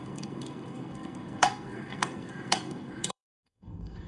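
Thick curd being added to a glass bowl of chopped cucumber, with four sharp clinks of a metal utensil against the glass over a steady low hiss. The sound cuts off suddenly near the end.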